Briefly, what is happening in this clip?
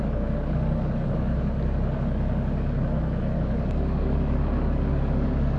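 Compact utility tractor engine running steadily as the tractor drives along a trail, heard close up from the driver's seat.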